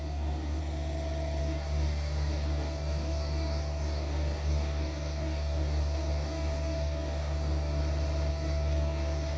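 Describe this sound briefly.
SANY SY50U mini excavator's diesel engine running steadily under load while it digs.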